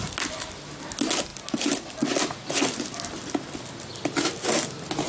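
A knife blade cutting and scraping through packing tape on a cardboard box, in a run of short, irregular scratchy strokes while the parcel is slit open.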